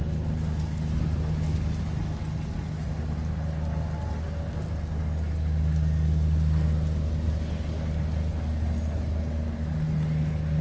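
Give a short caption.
A steady low engine drone that hums on without a break, with the pitch holding level.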